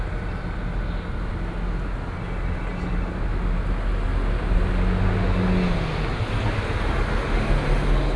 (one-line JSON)
{"title": "Lishan St., Neihu Dist. - Walking on the road", "date": "2014-03-15 15:59:00", "description": "Walking on the road, Traffic Sound, Construction noise\nBinaural recordings", "latitude": "25.08", "longitude": "121.58", "timezone": "Asia/Taipei"}